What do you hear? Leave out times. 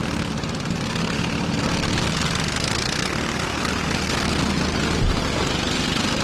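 Several riding lawn mower engines running together, rising and falling as the mowers push against each other in the mud.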